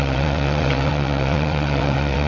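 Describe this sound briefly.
Kramer 808 wheeled excavator's Perkins diesel engine running steadily at a constant note while the hydraulic boom and stick are worked.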